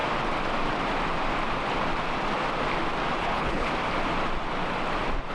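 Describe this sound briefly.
Small rocky creek rushing over riffles: a steady rush of water, with some low wind rumble on the microphone.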